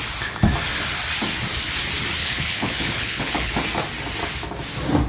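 Paper towel wiped across a smooth tabletop: a steady soft rubbing hiss that fades out about four and a half seconds in.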